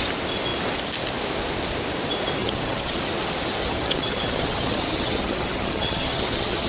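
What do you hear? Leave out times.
Shallow stream flowing around a wading angler's legs, a steady even rush of water.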